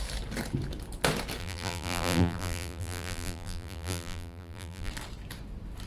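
Plastic bag of small dried shrimp crinkling while it is held and picked from with chopsticks, with small clicks throughout and one sharp tap about a second in.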